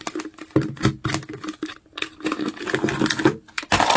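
Plastic toy packaging being handled: a run of small clicks, taps and crinkles from the clear plastic jar and its base, with a louder crackle of plastic near the end as the jar is lifted off.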